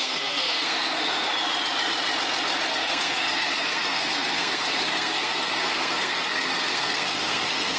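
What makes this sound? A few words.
diesel engine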